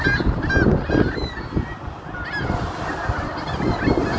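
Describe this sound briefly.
A flock of gulls calling, many short cries overlapping and repeating. An uneven low rumble runs underneath.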